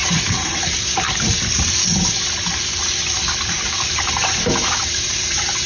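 Kitchen faucet running cold water into a pot of water in a stainless-steel sink, with splashing from hands swishing raw chicken in it. A short knock comes about four and a half seconds in.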